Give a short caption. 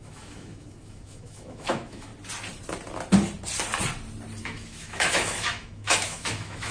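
Paper rustling as the pages of a spiral-bound textbook are flipped and handled: a series of short rustles.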